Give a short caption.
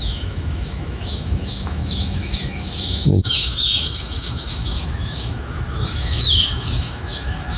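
Small birds chirping and calling in the trees, many short overlapping chirps throughout.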